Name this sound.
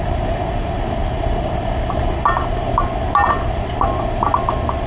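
bird feeder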